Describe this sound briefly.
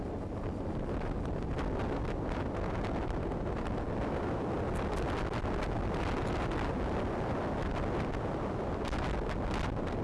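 Heavy wind buffeting on the microphone of an action camera mounted low on a moving vehicle, over a steady deep rumble of road and tyre noise. The sound is loud and unbroken, with short crackles of buffeting scattered through it.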